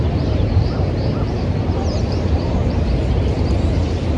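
City park ambience: a steady low rumble of distant city traffic, with faint short bird chirps scattered through it.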